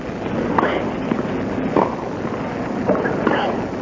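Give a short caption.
Tennis crowd applauding.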